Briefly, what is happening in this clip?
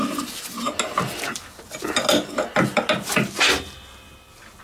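Metal-on-metal clinks and clatter from handling a lathe's collet chuck and a C-spanner while a bronze bar is clamped in the collet. The clinks come in three short bursts, with quieter gaps between.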